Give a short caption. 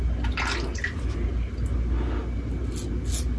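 RazoRock Lupo .95 double-edge safety razor scraping through lathered stubble on the neck and chin: faint, short scratchy strokes, often several in quick succession, with short pauses between runs.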